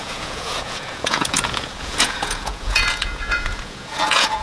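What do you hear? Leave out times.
Light clicks and knocks of hands working at a truck tire's rim.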